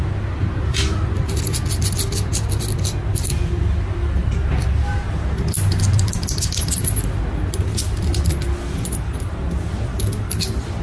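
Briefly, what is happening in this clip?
Small metal coaxial-cable connector parts clicking and tapping as they are handled and fitted together by hand.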